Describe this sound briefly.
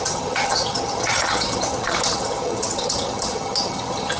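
Pumpkin pie filling pouring from a glass measuring jug into a pastry case.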